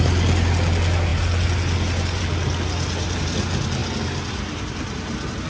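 OO gauge model train running on its track: a steady low hum with a hiss over it, fading steadily away.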